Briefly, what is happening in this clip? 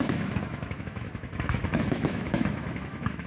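Fireworks display: aerial shells bursting in rapid, repeated bangs over the hiss and crackle of fountain fireworks.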